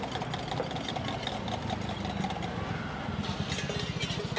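Engine idling steadily with a fast, even putter, with light clicks above it.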